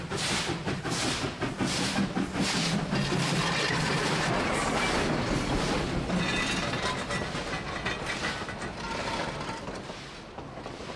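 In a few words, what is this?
steam locomotive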